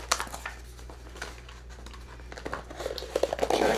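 Cardboard tea subscription box and its paper packaging being handled and opened by hand: scattered light scrapes and rustles, growing busier and louder near the end.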